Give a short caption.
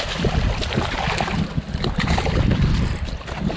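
Wind buffeting the microphone in uneven low gusts, with scattered rustling and small handling knocks.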